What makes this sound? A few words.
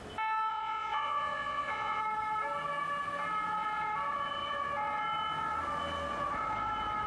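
ambulance siren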